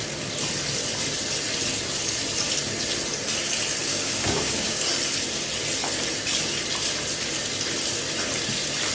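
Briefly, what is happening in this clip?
Kitchen tap running steadily into a sink.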